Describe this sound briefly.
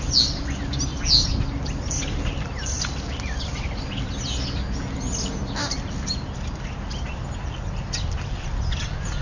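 European starlings calling while they feed.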